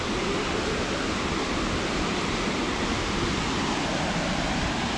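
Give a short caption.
Steady rushing noise of a large waterfall, Tortum Waterfall's water pouring down its rock face.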